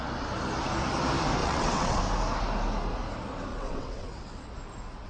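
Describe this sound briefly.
A car driving past.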